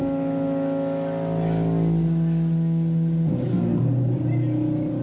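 Live band holding a sustained chord, a steady drone rich in overtones, that moves down to a lower chord about three and a half seconds in.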